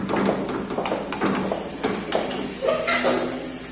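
A metal spoon scraping and tapping against a non-stick frying pan, spreading tapioca flour into an even layer: a run of light, irregular clicks.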